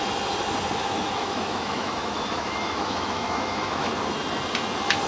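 Steady rushing hum of a homemade used-oil stove running: two 12-volt blower fans force air into the burning oil. Two light clicks near the end, after which a steady whine in the hum grows stronger.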